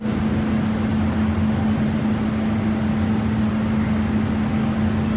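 Steady mechanical hum of building ventilation, with one held low tone over a rumble.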